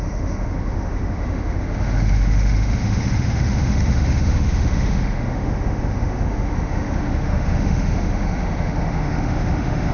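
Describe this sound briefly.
Class 47 diesel locomotive with a Sulzer twelve-cylinder engine pulling away under power and passing close by.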